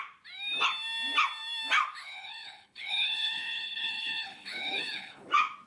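Puppy howling in long, high, drawn-out notes, broken by short sharp yips.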